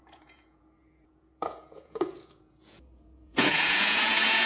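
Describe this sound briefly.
Two knocks as the steel jar and its lid are handled.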